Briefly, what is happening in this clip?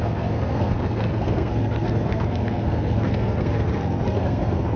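Cruiser motorcycle engine running steadily at highway cruising speed, with wind rushing over the microphone.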